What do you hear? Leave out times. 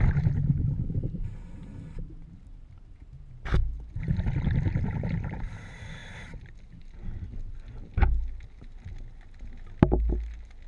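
A scuba diver breathing underwater through a regulator.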